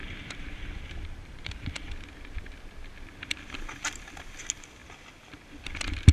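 Snowboard sliding and scraping over packed snow, with scattered crunches and a low wind rumble on the microphone. A cluster of louder knocks and scrapes comes near the end.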